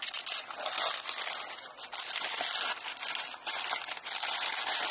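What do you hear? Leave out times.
Takeout food packaging crinkling and rustling in irregular bursts as a fried chicken meal is unwrapped and handled.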